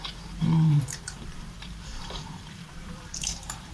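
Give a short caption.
Close-up eating sounds: soft chewing and small wet mouth clicks as spoonfuls of a crumbly homemade cookie cake are eaten.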